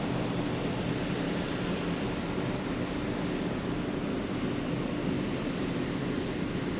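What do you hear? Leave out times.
Steady hum and rushing noise of the car ferry Sunflower Gold under way, heard on its open deck: ship machinery giving a low, even drone under a constant rush of air and sea.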